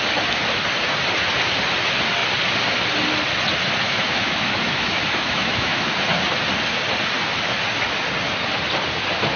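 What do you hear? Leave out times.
Steady rain falling, an even hiss without letup.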